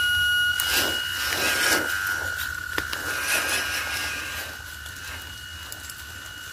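Small electric motor of a WPL C24-1 RC pickup whining at a steady high pitch as the truck crawls up a dirt bank, with crunching from the tyres over dirt and leaves in the first couple of seconds. The sound grows fainter as the truck moves away.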